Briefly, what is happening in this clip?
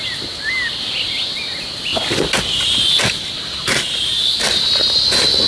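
A steady high insect drone over repeated irregular knocks and scrapes of a garden hoe chopping and pulling soil.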